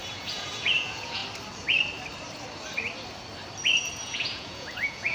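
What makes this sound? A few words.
bird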